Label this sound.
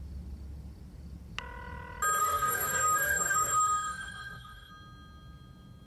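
telephone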